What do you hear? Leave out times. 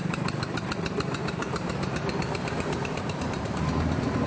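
Street traffic with engines passing: motorcycle-tricycles and a truck.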